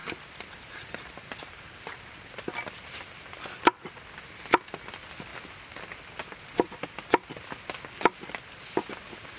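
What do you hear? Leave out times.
Large knife chopping bell peppers on a wooden cutting board.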